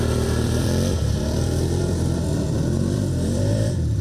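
ATV (quad bike) engines running and revving off-road, their pitch rising and falling over a steady low hum.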